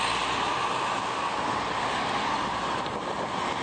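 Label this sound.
engine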